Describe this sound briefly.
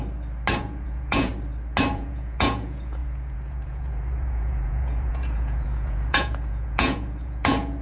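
Hammer striking a steel bushing driver, driving a new kingpin bushing into a truck's steering knuckle.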